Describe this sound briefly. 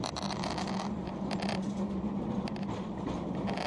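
San Francisco cable car riding along its track: a steady low hum with frequent clicks, knocks and clatter from the car running over the rails.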